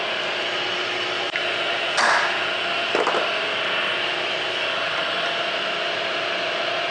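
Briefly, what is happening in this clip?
Milling machine spindle running steadily with a 1/8-inch corner rounding end mill, taking a radius off the edge of a steel bar.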